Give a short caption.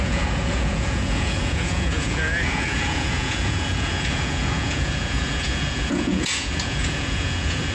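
Steady low rumble of a forge furnace and running forging machinery.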